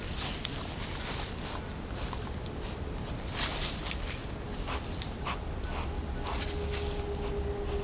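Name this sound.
insects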